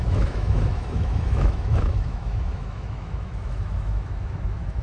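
Steady low rumble of a car driving, heard from inside its cabin, with a few faint knocks.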